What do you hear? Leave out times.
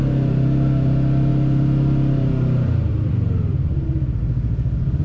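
Kawasaki Teryx KRX 1000 side-by-side's parallel-twin engine running under load on a rough trail.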